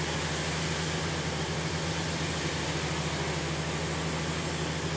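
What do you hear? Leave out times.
Sawmill machinery running steadily: a constant low engine hum under an even rushing noise, with no change in pace.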